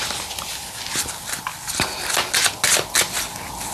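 A deck of tarot cards being shuffled and handled by hand: quiet, scattered papery flicks and taps, with a few louder ones about two to three seconds in.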